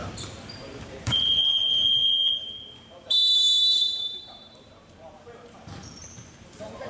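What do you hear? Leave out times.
Two long referee's whistle blasts in a gym.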